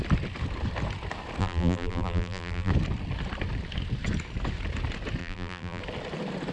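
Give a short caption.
Mountain bike rolling fast down a rocky, gravelly trail: tyres crunching over loose stones and the bike rattling and knocking over bumps, under steady wind rumble on the microphone.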